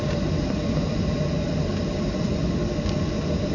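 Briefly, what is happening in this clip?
Cabin noise of a Boeing 737-700 taxiing: the CFM56-7B jet engines running at idle, heard from inside the cabin as a steady rumble with a few faint steady tones above it.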